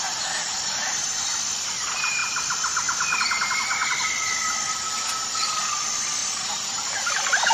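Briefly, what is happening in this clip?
Jungle ambience: birds calling with short whistles and rapid trills over a steady, evenly pulsing high buzz.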